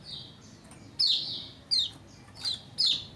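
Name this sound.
bird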